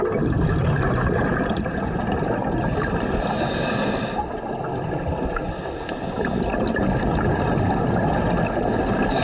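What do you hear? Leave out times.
Scuba diver breathing through a regulator underwater.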